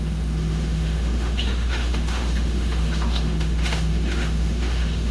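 Mussels being stirred in a hot pan: scattered short clicks and scrapes of shells and a utensil against the pan, over a steady low hum.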